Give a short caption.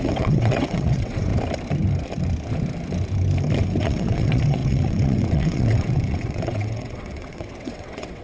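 Corratec mountain bike ridden over a rough dirt trail: tyres rolling and the bike rattling.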